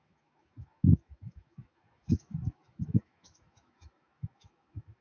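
Irregular keystrokes on a computer keyboard: dull low taps with a few sharper, fainter clicks, about two or three a second.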